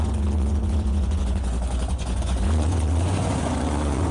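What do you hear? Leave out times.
Chrysler 440 big-block V8 in a 1989 Dodge D150 drag truck idling steadily.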